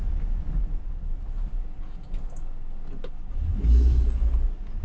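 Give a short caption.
Car driving slowly over a railway level crossing, heard from inside the car.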